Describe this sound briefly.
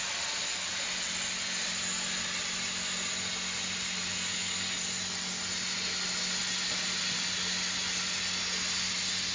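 CNC plasma cutting torch cutting steel plate: the arc and its air jet make a loud, steady hiss, with a steady low hum underneath.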